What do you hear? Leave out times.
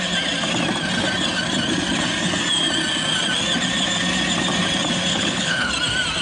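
The electric drive motors and plastic gearboxes of a 24-volt ride-on toy car whining steadily under way, a high whine that wavers slightly in pitch as the load changes.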